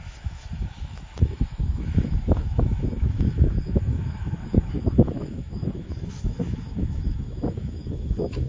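Wind buffeting the microphone in irregular gusts, a low rumble that rises and falls throughout. A faint, rapid insect chirping runs underneath in the middle of the stretch.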